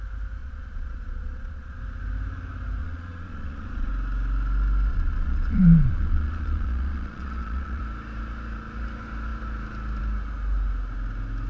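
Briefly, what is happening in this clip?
An ATV engine running steadily as it rides a rocky trail, with a low rumble throughout.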